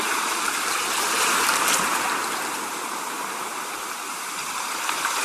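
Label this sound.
waves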